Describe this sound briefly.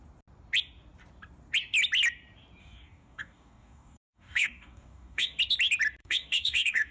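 Red-whiskered bulbul singing.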